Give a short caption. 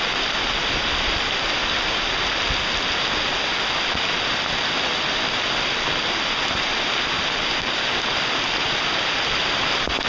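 Steady rain falling on the forest canopy and trail, an even hiss.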